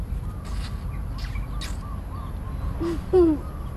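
Birds calling: scattered short, thin chirps and one short, louder call about three seconds in, over a steady low rumble.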